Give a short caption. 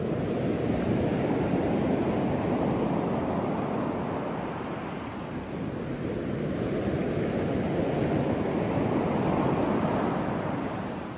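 Ocean surf.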